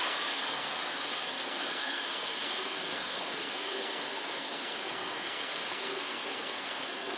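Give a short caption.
CNC plasma torch cutting metal plate: a steady hiss from the plasma arc.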